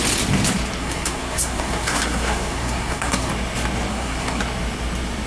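Clear plastic clamshell muffin container being handled: scattered sharp plastic clicks and crackles, the loudest about one and a half seconds in.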